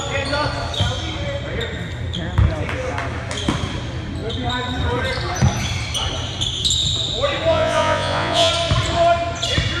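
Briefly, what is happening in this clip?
A basketball being dribbled on a hardwood gym floor during play.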